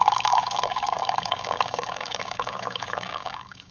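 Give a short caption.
Coffee poured in a stream into a ceramic mug, splashing and filling.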